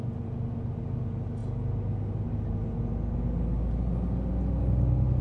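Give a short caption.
Solaris Urbino 12 III Euro 6 diesel city bus driving, its engine and drivetrain whine rising and falling in pitch several times as it speeds up and slows down.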